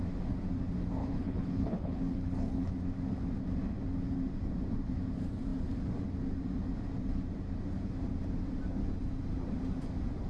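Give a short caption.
JR West 225-100 series electric train running along the line, a steady low rumble of wheels on rail and running gear.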